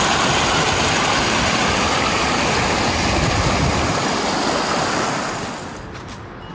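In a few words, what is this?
stream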